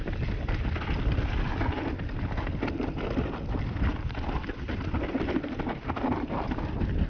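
Enduro mountain bike descending a rocky singletrack: tyres crunching over loose stones and the bike rattling with many quick knocks over the bumps, over a low rumble of wind on the microphone.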